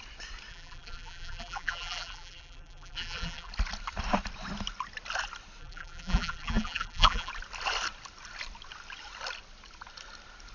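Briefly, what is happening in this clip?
Lake water lapping and splashing against a camera held at the water's surface.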